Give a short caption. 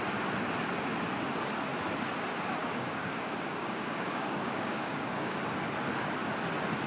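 Lake surf breaking and washing steadily on the shore, with wind buffeting the microphone in irregular gusts.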